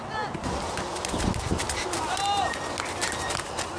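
Indistinct voices calling across an open field, with the scattered short taps and footfalls of players running on grass.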